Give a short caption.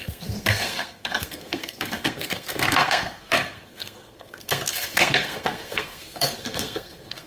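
Hotpoint WMFUG 942 washing machine drum tumbling a wet load. Irregular clicks and knocks are mixed with swells of swishing water.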